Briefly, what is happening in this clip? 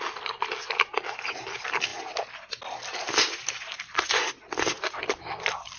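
Crunchy bites into a Hot Cheetos-coated lobster tail, the crispy coating crackling in dense, sharp crunches as she chews.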